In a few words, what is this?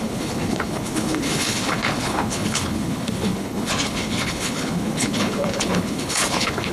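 rustling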